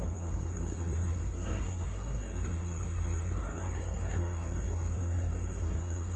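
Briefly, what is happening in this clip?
Steady low rumble of a distant hydraulic excavator's engine at work, under a steady high shrilling of crickets.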